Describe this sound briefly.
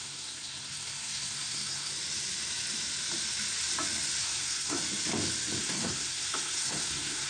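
Diced calabresa sausage, onion and garlic sizzling as they fry in oil in a pan.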